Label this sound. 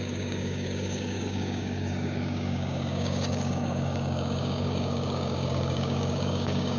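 tractor engine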